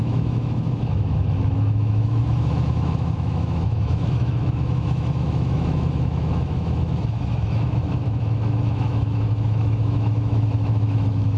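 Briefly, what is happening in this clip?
Dirt-track race car engine running hard at racing speed, heard from inside the cockpit, its pitch easing off and climbing back several times as the car goes through the turns and down the straights.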